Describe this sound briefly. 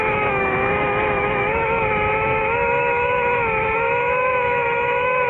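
DJI FPV drone's motors and propellers whining steadily in flight.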